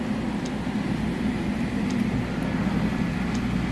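Steady hum and whir of a powered-up desktop CO2 laser cutter and its water chiller, with cooling fans and the coolant pump running.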